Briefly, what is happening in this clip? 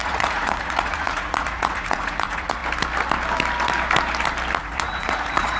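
Thin, scattered applause from a crowd, with single hand claps heard separately.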